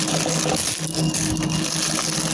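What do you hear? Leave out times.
Clear plastic packaging bag crinkling and rustling as it is handled and opened by hand, an irregular crackle, over a low steady hum.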